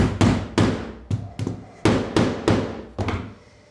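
Shop-made wedges being tapped in to lock a board tight on a CNC spoil board: about ten sharp knocks in quick groups of two or three.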